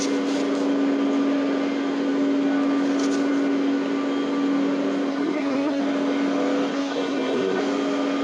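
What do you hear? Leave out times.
Steady machine hum with a constant low drone.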